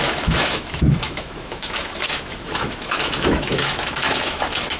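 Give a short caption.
A chair being kicked and knocked from behind: scattered knocks, clicks and rattles.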